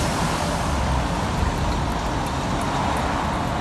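City street traffic: a steady noise of cars driving past.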